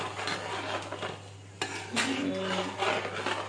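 A spoon stirring and scraping in a bowl, irregular clatters as maida flour is mixed into warm sugar water to make shankarpali dough.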